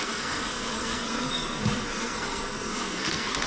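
Honeybee colony buzzing steadily in an open wooden hive box. A brief thump comes about one and a half seconds in, and a few light clicks follow near the end.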